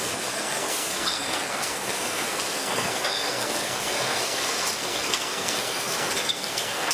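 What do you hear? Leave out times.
Automated carton-packing line running: a steady mechanical clatter of conveyors and pneumatic machinery, with many small clicks and clinks.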